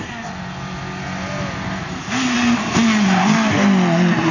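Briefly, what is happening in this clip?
Rally car engines on a tarmac special stage: a hatchback's engine revving up and dropping back through gear changes as it drives along.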